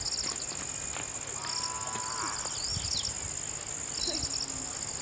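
Steady high-pitched chorus of crickets, with short pulsing trills recurring every second or two and a few faint, brief calls in between.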